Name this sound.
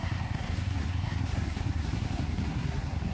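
motorcycle engine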